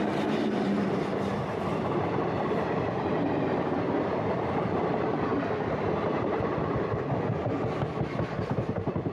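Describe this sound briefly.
A WAP-4 electric locomotive and its passenger coaches pass close by: a loud, steady rumble of steel wheels on rail with rapid clickety-clack over the rail joints. The train is slowing for a scheduled halt.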